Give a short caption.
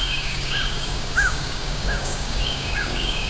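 Small woodland birds calling: a regular series of short rising-and-falling chirps, with clusters of higher notes now and then, over a steady low rumble.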